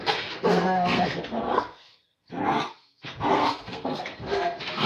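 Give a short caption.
Dog vocalizing in play.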